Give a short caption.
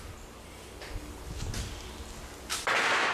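Steel four-link suspension bars being handled and set down on a metal workbench: several separate knocks and clinks.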